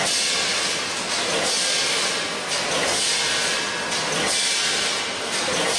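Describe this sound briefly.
Automatic snack packaging machine running, a multihead weigher feeding a vertical bagging machine.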